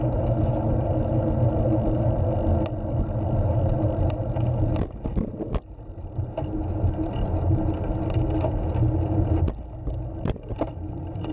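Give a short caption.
A recumbent trike rolling along an asphalt trail, heard from its own frame: a steady low rumble of tyre and wind noise with occasional light clicks and rattles.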